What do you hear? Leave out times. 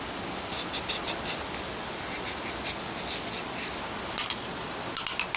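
Close-up handling sounds of nail-care tools: scattered light taps and clicks, and faint rubbing of a cotton pad over the nails.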